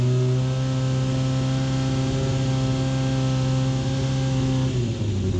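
Racing motorcycle engine revved up and held at steady high revs for about five seconds, then dropping back and revved again near the end.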